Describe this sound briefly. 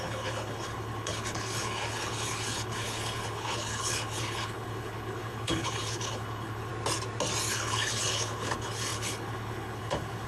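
A spoon stirring and scraping through mushroom broth in a stainless steel skillet, in scratchy bouts. A few sharp knocks of utensils on cookware cut through it.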